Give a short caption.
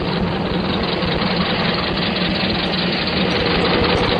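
Old-time street ambience laid over archival footage.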